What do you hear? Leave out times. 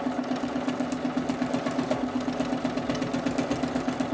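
Sewing machine stitching at a steady speed during free-motion quilting: a constant motor hum with a rapid, even pulse of needle strokes.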